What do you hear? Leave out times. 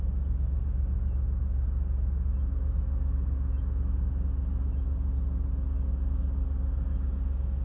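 Steady low rumble of a boat's engine.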